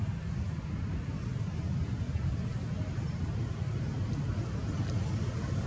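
Steady low rumbling outdoor background noise with a fainter hiss above it, even throughout.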